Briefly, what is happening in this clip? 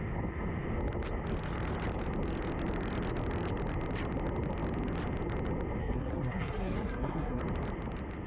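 Wind rushing over the camera microphone on a Yamaha WR155 ridden in heavy rain, with the bike's single-cylinder engine running underneath. Many small taps of raindrops hitting the camera are scattered through it.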